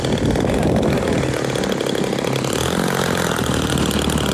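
Engine of a 40% scale L4 Grasshopper radio-controlled model plane running as the plane flies low past, its note filling in from about three seconds in.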